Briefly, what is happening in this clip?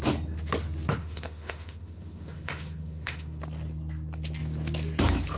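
A rubber basketball being shot at a driveway hoop and bouncing on the pavement.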